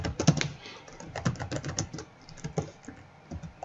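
Computer keyboard typing: a quiet, uneven run of quick keystrokes, with a short pause a little before the end.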